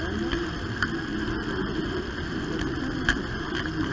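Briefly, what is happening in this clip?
Model train running along its track, heard from a camera riding on the train: a steady rolling rumble of wheels and drive, with occasional sharp clicks as the wheels cross rail joints.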